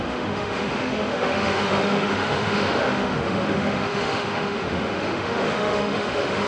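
Covered hopper cars of a freight train rolling across a steel truss bridge: a steady rumble and clatter of wheels on rail, with thin high tones over it.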